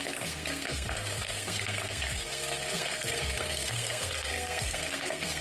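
Crushed-Doritos-coated chicken pieces deep-frying in a small pot of hot oil: a steady sizzling hiss full of small crackles and pops as more pieces go in.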